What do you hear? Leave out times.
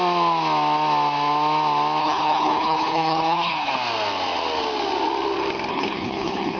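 Gasoline chainsaw cutting through a log, run at full throttle in three long stretches with the engine falling back toward idle between them.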